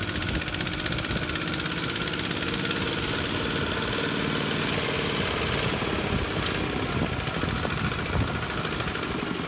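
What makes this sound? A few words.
walking tractor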